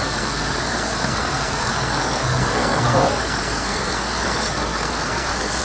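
High-pressure water jet hissing as it sprays against a truck's cab and windscreen, over a steady motor drone.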